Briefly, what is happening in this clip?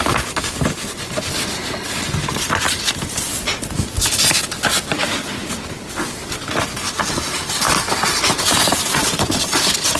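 Origami paper being folded and creased by hand: faint, irregular rustling and crinkling, with short sharp crackles as the folds are pressed flat.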